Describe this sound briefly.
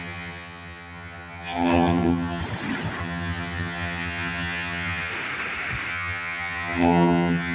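Sea waves breaking on a pebble beach: a steady hiss of surf and foam washing over the stones.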